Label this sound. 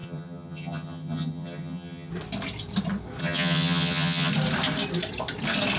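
water hose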